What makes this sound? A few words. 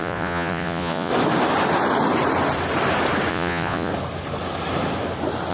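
waves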